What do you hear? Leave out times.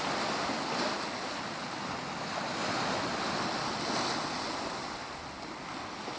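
Sea waves breaking and washing in among boulders and cobbles on a rocky shore.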